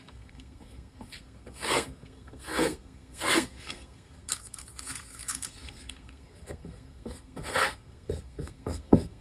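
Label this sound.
paintbrush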